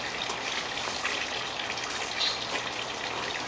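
Steady rushing background noise with a few faint ticks.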